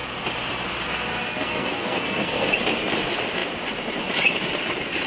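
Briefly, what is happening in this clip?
Norfolk & Western 611's steam excursion train running by.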